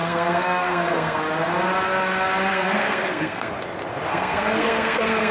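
A motor vehicle engine running steadily on the street. About halfway through it dips, then rises in pitch as it speeds up and holds there, with one sharp click just before.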